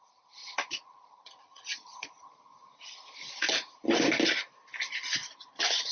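Trading cards being handled: small clicks and a light rustle, then several louder taps and slides as cards are set down on a table and the stack is picked up and squared, over a faint steady high hum.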